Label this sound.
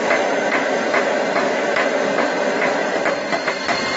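hammer on anvil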